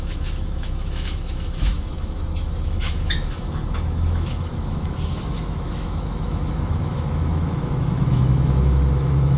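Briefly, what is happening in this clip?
KiHa 40 diesel railcar running: a steady low rumble of engine and wheels, with scattered short clicks.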